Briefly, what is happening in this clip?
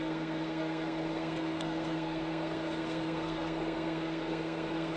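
Orion VII CNG transit bus heard from inside, its six-cylinder Cummins C Gas Plus natural-gas engine and drivetrain running.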